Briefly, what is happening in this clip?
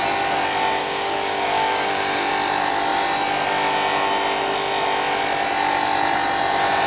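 Powered sanding of wood: a motor runs steadily with a constant whine under the scratchy grit noise.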